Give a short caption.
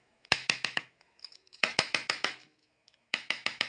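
A kitchen utensil knocked against a hard surface in three bursts of quick, sharp taps, five or six taps to a burst.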